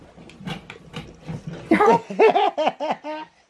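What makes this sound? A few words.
laughter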